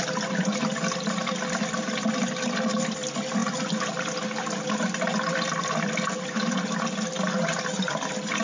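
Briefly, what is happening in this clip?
Water and air sputtering out of a boiler purge hose into a bucket, crackling with the air still trapped in the hot-water heating loop.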